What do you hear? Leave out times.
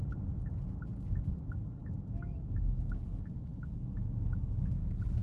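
Road and engine rumble inside a moving car's cabin.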